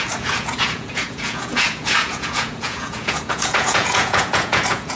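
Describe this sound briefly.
Several cats eating canned pâté cat food.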